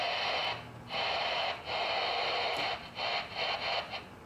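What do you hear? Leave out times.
Static hiss from a Voyage CB radio's speaker on the AM band, with no station on the channel.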